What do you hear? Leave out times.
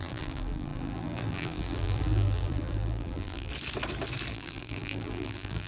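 A cardboard phone box being handled and opened, with scuffs and scrapes.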